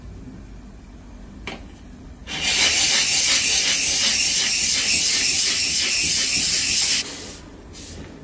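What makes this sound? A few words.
spray bottle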